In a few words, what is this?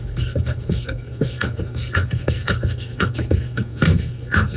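screwdriver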